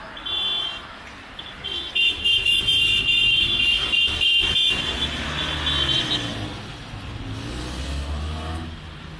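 Road traffic passing close by, engines rumbling and one engine's pitch rising and falling as it pulls past. A high-pitched horn gives a short toot about half a second in, then a rapid run of short toots from about two and a half to four and a half seconds in.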